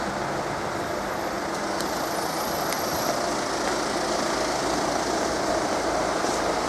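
Low rumble of an approaching Class 377 electric train, slowly growing louder as it nears the level crossing.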